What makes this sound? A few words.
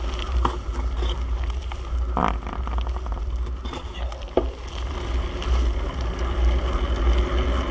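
wind noise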